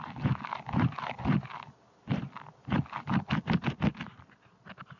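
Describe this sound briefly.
White slime being squished, pressed and mixed, giving rapid irregular wet clicks and pops, with two brief pauses.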